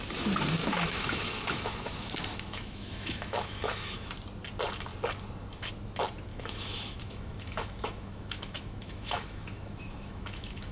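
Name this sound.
mouth sounds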